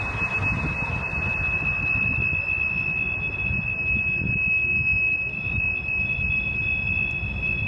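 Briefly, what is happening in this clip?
Freight train tank cars rolling past with a steady high-pitched wheel squeal over the low rumble of the wheels on the rails.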